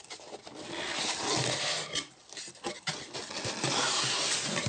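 Cardboard rubbing and scraping against cardboard as a small box is lifted and turned inside a larger shipping box, with a few light knocks and a short lull about halfway.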